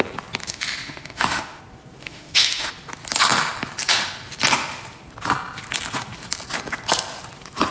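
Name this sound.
slime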